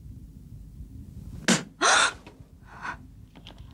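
A person's startled vocal outburst: a sharp gasp just under two seconds in, followed at once by a louder breathy cry, then a softer breath about a second later.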